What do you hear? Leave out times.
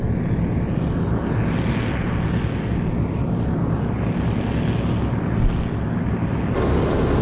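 Massey Ferguson 760 combine harvester running under load, its six-cylinder Perkins diesel engine giving a low steady hum.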